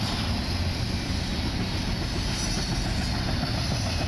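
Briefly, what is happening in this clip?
Double-stack intermodal container cars of a fast BNSF freight train passing, their steel wheels on the rails making a steady, loud rumble.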